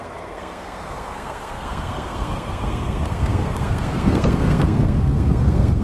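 Wind buffeting the microphone of a bike-mounted camera, building steadily from about one and a half seconds in as the e-bike pulls away from a standstill and gathers speed, with road traffic underneath.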